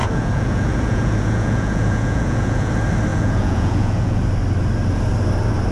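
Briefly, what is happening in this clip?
Aeroprakt A22 ultralight's engine and propeller running steadily in flight, a loud, even drone heard from inside the cockpit.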